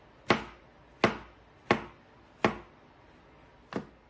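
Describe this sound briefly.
Santoku knife slicing food on a plastic cutting board.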